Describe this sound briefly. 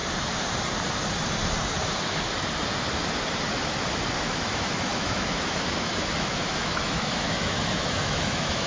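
Water of a rocky mountain creek and waterfall rushing, a steady even noise.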